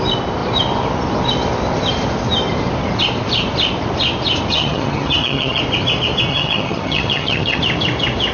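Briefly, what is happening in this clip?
Small songbirds chirping.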